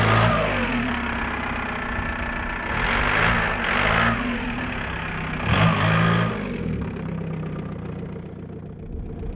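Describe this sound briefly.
Seat León 1M 1.9 TDI diesel engine idling steadily.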